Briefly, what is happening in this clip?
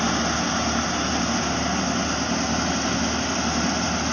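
Super Fine thresher driven by a New Holland 480 tractor, running steadily under load while threshing, with the tractor's engine working beneath the machine's dense whirring.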